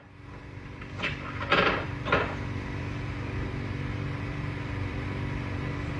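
Tabby cat growling low and steadily as a warning to a dog standing over its tennis ball, with three short hisses between about a half and two seconds in.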